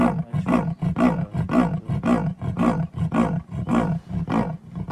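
Leopard giving its sawing call: a steady series of about a dozen grunts at roughly two a second, trailing off near the end.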